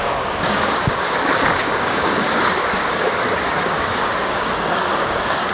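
River current rushing steadily over rocks, with one short knock about a second in.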